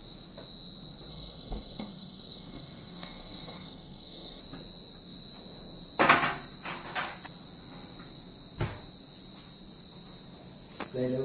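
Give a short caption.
Aluminium kitchen cabinet drawers and doors being opened and shut, giving a few sharp knocks and clatters.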